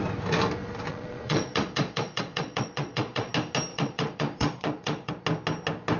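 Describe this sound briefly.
Slag being cleaned off a freshly laid stick weld bead on steel.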